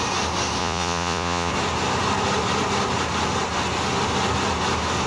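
Stationary burnout in a Chevrolet Astro-type van: the V6 engine is held at steady revs while the rear tyre spins in place against the ground, making thick smoke. The engine drone and tyre noise run on unbroken.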